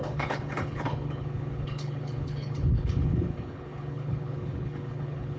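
Metal clinks and taps as a stainless turbo exhaust manifold is handled and fitted onto a Coyote V8, over a steady low hum, with a dull thump about halfway through. The sound cuts off abruptly just before the end.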